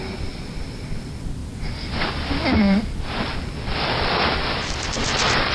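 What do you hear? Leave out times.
A sleeping person breathing heavily and snorting through the nose, in repeated rushes of breath.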